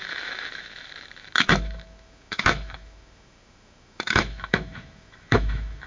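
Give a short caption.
Aerial firework shells bursting overhead: a series of sharp bangs, irregularly spaced and some in quick pairs.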